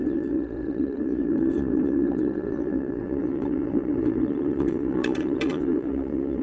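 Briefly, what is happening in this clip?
Heavy Group 31-size battery and capacitor cases being handled, with a few sharp knocks and clunks.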